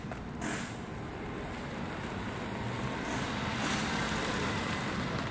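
A sedan driving slowly past on asphalt. Its tyre and engine noise builds to a peak about two-thirds of the way through, then eases off.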